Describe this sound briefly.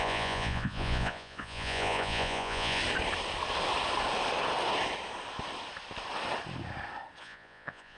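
Skis sliding and scraping down a snow slope, a rushing hiss that swells and fades with the turns, mixed with wind on the microphone and a few sharp clacks.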